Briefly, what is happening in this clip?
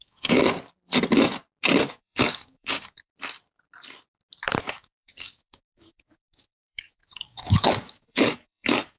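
Crisp deep-fried namak pare crunching.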